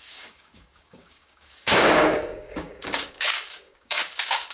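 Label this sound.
rifle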